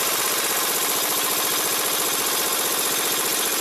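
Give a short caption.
Air impact wrench hammering in rapid rattling bursts on a seized hex shaft in a Gravely cultivator gearbox.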